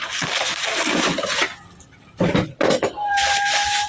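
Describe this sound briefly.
Plastic bubble wrap and packing bags rustling and crinkling as a guitar effects pedal is unwrapped.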